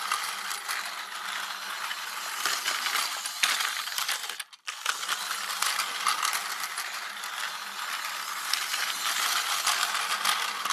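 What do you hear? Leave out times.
Plarail Seibu 9000 series toy train running: its small battery motor and gearbox whir with a fine, rapid clicking.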